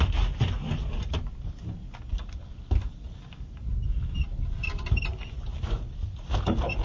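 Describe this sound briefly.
Scattered clicks and knocks over a low, uneven rumble: handling noise from an angler working a rod and reel and moving about an aluminum boat while fighting a sturgeon.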